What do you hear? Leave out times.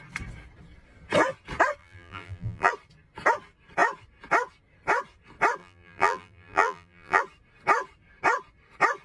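Police K-9 dog barking inside a patrol car.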